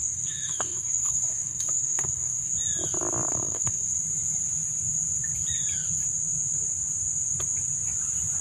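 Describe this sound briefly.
Steady, high-pitched chorus of insects in flooded rainforest.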